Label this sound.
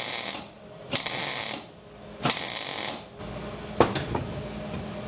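welder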